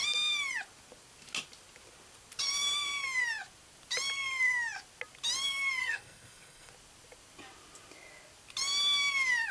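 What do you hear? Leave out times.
Five-week-old kitten meowing repeatedly.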